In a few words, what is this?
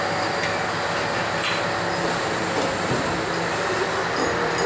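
engine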